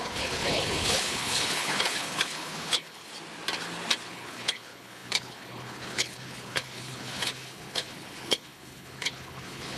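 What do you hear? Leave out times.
Metal wok spatula scraping and clacking against a steel wok as a stir-fry is tossed.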